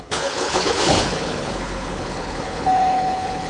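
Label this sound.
car engine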